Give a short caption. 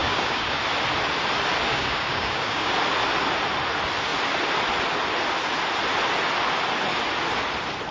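Small waves breaking and washing onto a sandy beach, a steady rush of surf.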